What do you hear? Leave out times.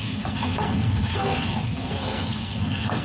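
Food sizzling in a large pot on a gas burner.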